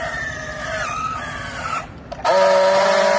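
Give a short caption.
Battery-powered handheld strapping tool working a plastic strap on a clothes bale.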